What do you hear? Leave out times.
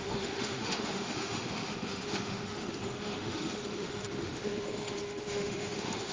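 Child's battery-powered ride-on toy car driving along, its electric motor giving a steady whine over the rough rolling noise of its plastic wheels on pavement.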